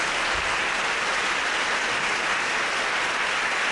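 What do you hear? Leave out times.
Audience applauding.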